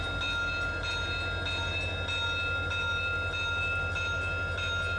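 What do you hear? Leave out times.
EMD SD40-3 diesel-electric locomotive passing at close range: its 16-cylinder engine rumbles under a steady high whine, with regular clicking of wheels over rail joints.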